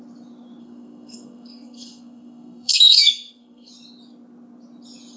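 Pet lovebirds giving soft, high chirps, with one loud, high-pitched call about halfway through that lasts about half a second.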